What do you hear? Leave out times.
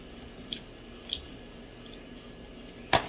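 Bare hands pulling at braised pork leg in a disposable aluminium foil tray.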